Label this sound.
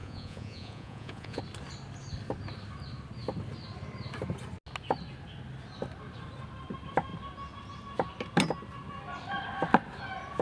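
cleaver chopping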